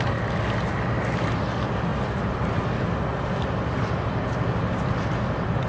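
A cargo ship's engine machinery running with a steady low rumble, with wind buffeting the microphone.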